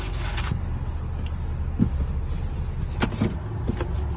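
Low, steady rumble of a car heard from inside its cabin, with a short paper rustle at the start and a few light clicks and knocks.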